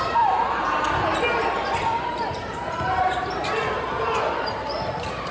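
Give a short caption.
Basketball dribbled on a hardwood court, its bounces echoing in a large gym, under the steady chatter and shouts of an arena crowd.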